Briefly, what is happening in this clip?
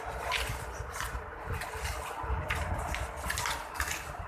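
Sheets of paper being handled and shuffled close to a clip-on microphone: irregular rustles and crinkles, over a low steady hum.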